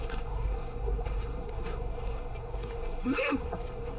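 A person biting and chewing a piece of fried sweet potato, with faint crunching, then a pleased "mm!" about three seconds in.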